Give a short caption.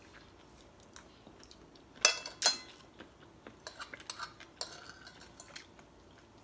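Forks and spoons clinking and scraping on dinner plates while people eat, in scattered short clinks.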